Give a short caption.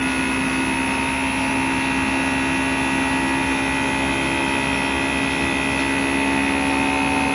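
Bryant Evolution heat pump outdoor unit running steadily, a constant hum of several steady tones from its compressor and fan while it is being charged with R-410A refrigerant.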